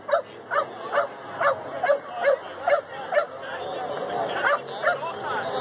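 A dog barking in an even run of about nine barks, a little over two a second, then two more barks near the end, over crowd chatter.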